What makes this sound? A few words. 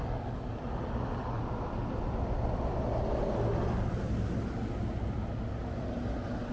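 road traffic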